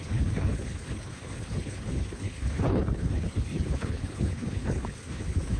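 Supercell thunderstorm's strong gusting wind and heavy rain, the wind buffeting the microphone with a rough low rumble, strongest in a gust about halfway through.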